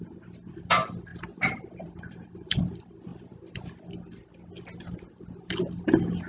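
A person chewing a mouthful of food: a string of short, irregular mouth and lip-smacking sounds, over a faint steady hum.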